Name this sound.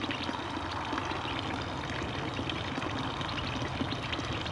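flowing water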